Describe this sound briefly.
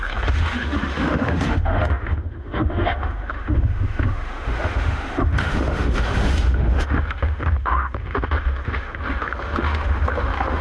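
Sea water sloshing and splashing right against a waterproof camera housing, over a heavy low rumble of water and wind buffeting the microphone, with frequent sharp splashes and knocks.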